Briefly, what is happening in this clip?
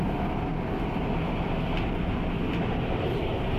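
MTR Tung Chung line train running at speed, heard from inside the passenger car.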